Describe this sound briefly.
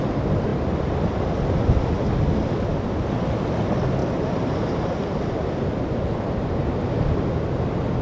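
Rough surf churning and breaking, with wind buffeting the microphone.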